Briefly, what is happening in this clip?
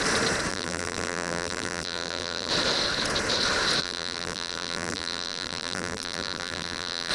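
Bicycle-mounted action camera rattling and rustling as the bike rides over city pavement.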